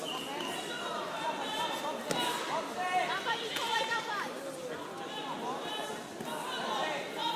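Many voices talking at once in a large sports hall, with a single sharp knock about two seconds in.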